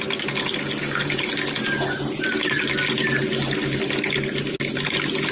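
Eggs being beaten with a wire whisk in a glass bowl: rapid, irregular clicking of the wire against the glass, with the sloshing of the liquid egg.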